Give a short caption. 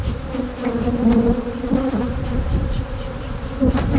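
A mass of honey bees buzzing up close, a hum that wavers in pitch, with a few light knocks in between.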